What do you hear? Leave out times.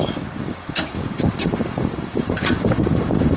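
A run of irregular low knocks and rattles, with a few sharp metallic clinks.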